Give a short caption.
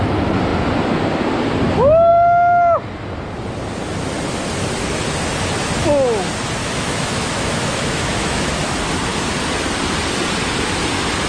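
Steady rush of water from a waterfall.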